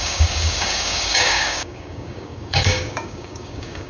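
Julienned radish sizzling faintly in sesame oil in a frying pan while it is stirred. The hiss cuts off abruptly about halfway through, followed by one sharp knock and a few light clicks of kitchenware.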